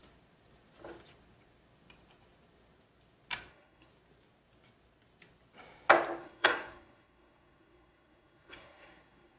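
Scattered clicks and knocks from handling a PC case's drive mounting tray and a screwdriver: a sharp click about three seconds in, then two louder knocks half a second apart about six seconds in, with a few softer taps.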